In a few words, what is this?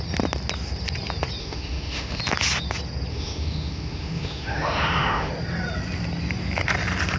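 rooster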